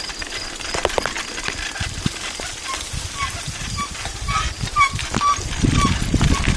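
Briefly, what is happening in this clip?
Bicycle rolling downhill on a rough gravel track: tyres crunching.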